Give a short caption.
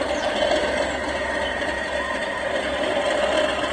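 Sound-fitted OO gauge Class 37 model locomotive playing its recorded English Electric V12 diesel engine sound through its small onboard speaker, running steadily as the locomotive moves slowly.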